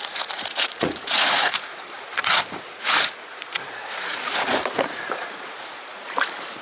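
Gear being rummaged in a loaded canoe: rustling and crinkling of nylon dry bags and the spray cover, in several short bursts, with a few scrapes and light knocks against the hull.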